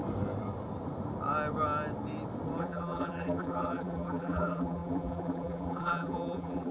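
Voices chanting psalms on a near-monotone recitation tone, in short phrases, over a steady low rumble of road noise inside a moving car.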